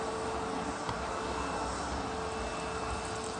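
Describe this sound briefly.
ProTeam Super CoachVac backpack vacuum running steadily, a constant motor whine over a rush of suction, as its floor tool is pushed over carpet.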